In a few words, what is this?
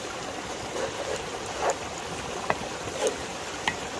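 skillet sizzle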